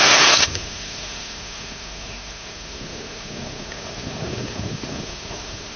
Match Burn 2
Recording of a match being burnt using an Octava MK12 through a DBX 586 Tube preamp